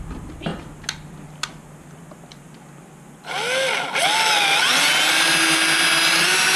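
Cordless drill reaming out a hole for a torsion bar. The drill starts about halfway through, its pitch swinging up and down briefly as the trigger is worked, then runs at a steady high whine until it stops at the end. Before that, a few light clicks.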